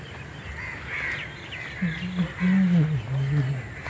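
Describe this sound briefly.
Open-air park ambience with birds calling faintly in the background.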